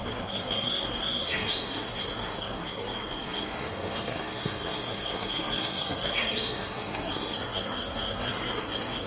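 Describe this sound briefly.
Australian bush birds calling in the early morning.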